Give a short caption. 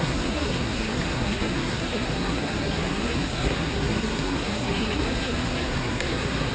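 Steady low outdoor rumble, like wind on the microphone.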